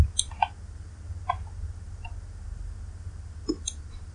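A few faint, scattered computer mouse clicks, with one low thump just after the start, over a low steady hum.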